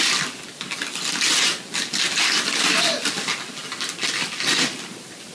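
Wrapping paper tearing and crinkling in a series of short rips and rustles as a present is unwrapped by hand.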